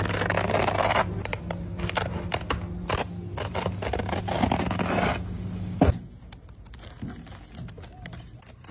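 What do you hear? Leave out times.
Knife cracking and scraping into the crisp, glassy skin of a whole spit-roasted pig: scattered sharp crackles and clicks.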